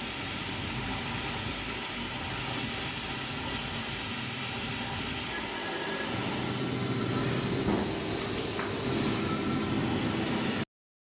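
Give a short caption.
JDM5Z five-axis dental CAD/CAM milling machine at work, its high-speed spindle and bur cutting crowns from a white dental disc with a steady hiss.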